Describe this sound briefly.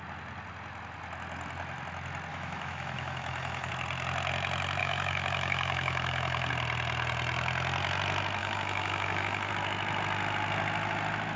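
Ford 6640 tractor's diesel engine working under load as it pushes soil with a front blade, through an open straight exhaust stack.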